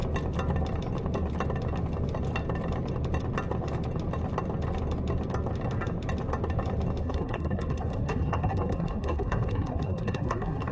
Differdange, Luxembourg - Fan
In an underground mine, a very big fan (diameter 3 meters) is naturally turning with air. Because of the outside temperature, it's not turning everytime the same. For example, recordings made 20 years ago are very different.
France